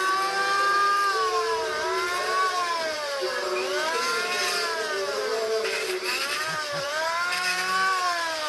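Electric hand planer running as it is pushed along a wooden plank, its motor pitch dipping and climbing back again several times over the passes.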